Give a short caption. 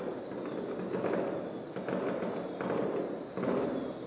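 Fireworks heard from about 1.3 km away.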